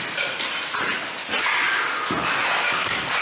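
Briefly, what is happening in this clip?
Boots knocking and scraping on a thick, slippery ice floor.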